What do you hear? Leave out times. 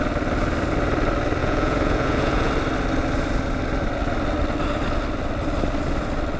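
Kawasaki KLR 650 motorcycle's single-cylinder four-stroke engine running steadily while riding, with wind and road noise over it.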